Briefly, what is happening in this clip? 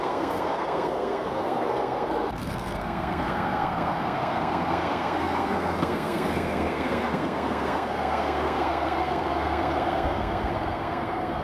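Class 150 Sprinter diesel multiple unit passing close at speed, wheels on the rails and underfloor diesel engine running.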